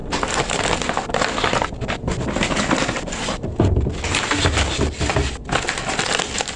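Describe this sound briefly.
Stiff, shiny gele headtie fabric crinkling and rustling close up as hands fold and tuck it, in irregular bursts with a few short pauses.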